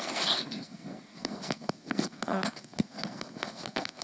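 A run of sharp taps on an iPad's glass screen, starting about one and a half seconds in and coming faster, about four a second near the end.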